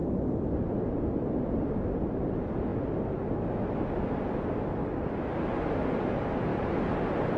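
Blizzard wind blowing steadily, a dense low rush of cold wind that grows hissier toward the end.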